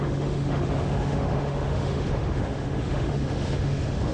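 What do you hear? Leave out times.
A small fishing boat's engine drones steadily under way.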